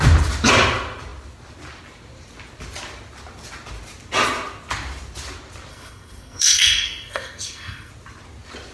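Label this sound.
clicks and dog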